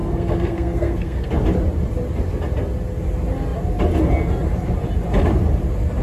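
Enoden electric train running, heard from inside the driver's cab: a steady low rumble of motors and wheels on the rails, with a few knocks from the track.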